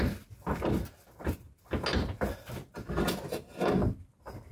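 A series of irregular knocks and clunks, about seven in all, from a subframe bolt and its spacer being worked into place by hand under the car.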